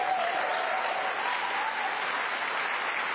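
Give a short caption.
A crowd applauding steadily, with a voice or two calling out over the clapping.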